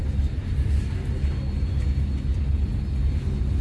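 Steady low drone of a passenger ship's engines and machinery carrying through the room, with a faint high steady tone above it.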